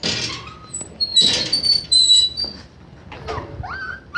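Puppies squeaking and whimpering in short, high-pitched cries, with a rising whimper near the end. A brief burst of noise comes just before the cries.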